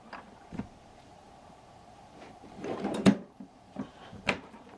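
Scattered short metallic clicks and knocks of reloading gear being worked to seat a bullet into a .30-06 cartridge case with a reloading die. The loudest knocks come about three seconds in and again about four and a half seconds in.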